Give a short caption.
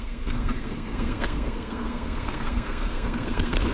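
Mountain bike riding a dirt trail: steady tyre noise over dirt and rock, with scattered knocks and rattles from the bike and wind rumbling on the microphone.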